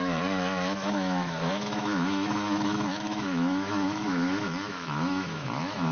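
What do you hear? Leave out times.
Dirt bike engine revving hard under load on a steep hill climb, its pitch rising and falling over and over as the throttle is worked.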